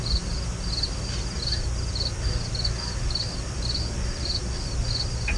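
Insects chirping outdoors in a steady train of short, high chirps, about three a second, over a low, steady rumble.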